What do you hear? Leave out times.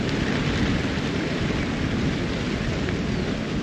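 Steady wind noise buffeting the microphone, with a few faint, short bird calls.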